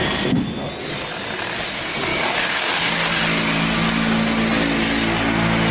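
A power tool's electric motor running at a steady pitch, coming in about two and a half seconds in, after a sharp click and a stretch of workshop noise.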